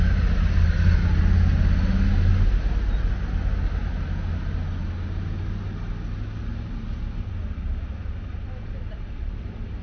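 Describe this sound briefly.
Road traffic passing close by on a town street.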